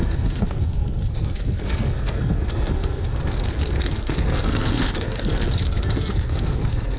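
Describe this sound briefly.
Wind rumbling over a GoPro's microphone and knobby mountain-bike tyres rolling on a dirt trail, with the bike rattling and clicking over bumps.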